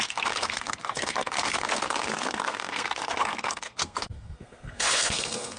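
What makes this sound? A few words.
pasta crushing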